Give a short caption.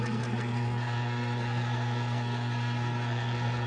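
Milling machine spindle starting suddenly and running with a steady hum while a fluted bit opens up a wheel-stud hole in a steel hub flange.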